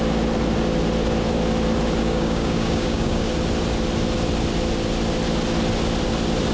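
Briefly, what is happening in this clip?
Bass boat's outboard motor running under way.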